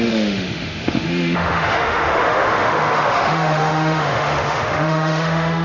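Lancia Stratos rally car's engine held at steady revs, then cut off abruptly. About one and a half seconds in comes a loud rushing hiss over a lower, steady engine note from a Datsun Z rally car.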